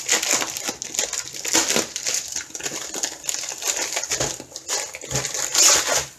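Plastic mailer bag crinkling and rustling as it is opened and a paper-wrapped rolled canvas is slid out of it, with one louder rasp near the end.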